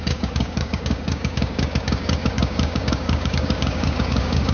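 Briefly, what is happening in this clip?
Small single-cylinder stationary engine starting and running with a fast, even chug, for a miniature model engine belt-driving a toy oil mill.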